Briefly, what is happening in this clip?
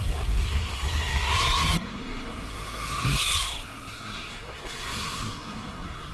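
Eachine QX90 Frog brushed micro quadcopter's motors and three-blade props whining in flight, the pitch rising and falling with throttle.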